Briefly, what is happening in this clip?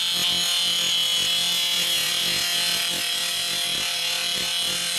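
Electric angle grinder with an abrasive disc grinding the cutting edge of a steel lawn mower blade, sharpening its bevel: a steady grinding with a high whine from the disc and motor.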